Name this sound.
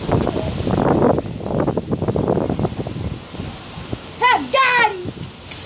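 children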